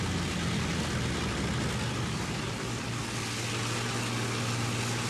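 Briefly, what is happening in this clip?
Avro Lancaster's Rolls-Royce Merlin V12 engines running on the ground, propellers turning, in a steady, even drone.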